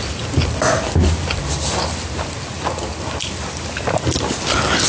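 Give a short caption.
A person chewing a mouthful of chicken tender, with scattered soft mouth clicks and smacks.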